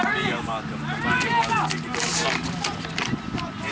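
Several people's voices calling out and talking, not close to the microphone, with a few sharp clicks or knocks in between.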